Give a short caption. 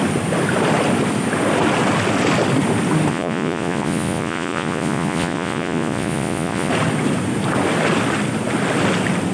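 Shallow rocky stream rushing and splashing over stones, a steady watery noise with irregular gurgling surges.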